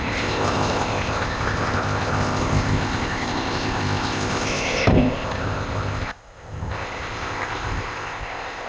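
Heavy truck engine running steadily at idle, with one sharp clack about four and a half seconds in. Then the engine sound falls away abruptly and only a fainter, uneven rumble with scattered knocks remains.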